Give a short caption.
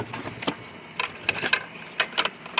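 Plastic fuel-line quick-connector being worked off the fuel pump flange.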